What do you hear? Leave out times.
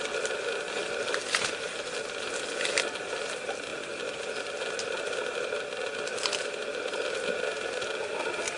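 Leaves and stems rustling and crackling as mountain gorillas move and feed in dense undergrowth, with a few sharp snaps over a steady hiss.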